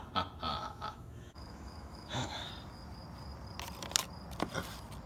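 Crickets chirping in a steady pulsing trill that begins about one and a half seconds in. There are a couple of sharp clicks about four seconds in.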